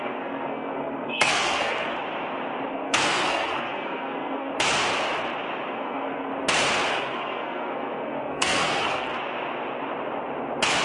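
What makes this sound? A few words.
gunshot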